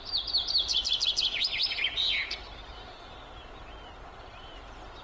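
A songbird singing a fast run of short chirps, each falling in pitch, for about two and a half seconds.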